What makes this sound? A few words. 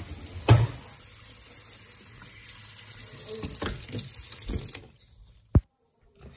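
water tap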